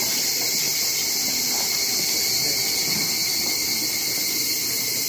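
Steady high-pitched insect chorus, with a faint steady tone underneath it.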